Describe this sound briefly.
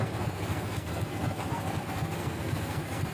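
Large band sawmill running at idle with no cut under way: a steady, loud low mechanical drone with a fast, even pulsing.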